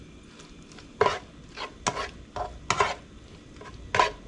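A cooking utensil stirring and scraping in a pan of food, making a string of short, irregularly spaced scrapes and knocks over a faint sizzle.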